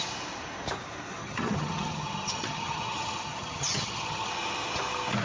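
Semi-automatic perfume filling and crimping machine running: a steady hum under irregular mechanical clicks and knocks, with a couple of short falling hisses. The loudest knock, with a low thud, comes near the end.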